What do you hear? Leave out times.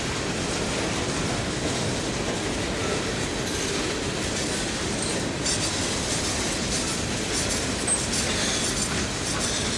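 Freight train cars rolling slowly past at close range: a steady rumble of steel wheels on rail, with frequent clicks of wheels over the rail joints.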